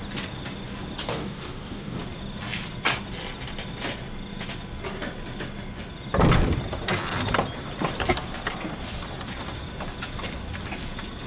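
A door being unlatched and pulled open: one heavy clunk about six and a half seconds in, then a few smaller rattles of the door and latch, over a low steady room hum with faint clicks.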